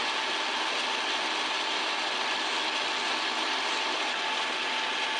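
Lathe running steadily with a faint constant whine while the cutting tool takes light cuts along a long, slender valve pin held between the collet chuck and the tailstock centre.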